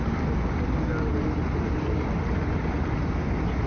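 Steady low rumble of a passenger ferry's engine with a wash of water and wind noise, and faint voices in the background.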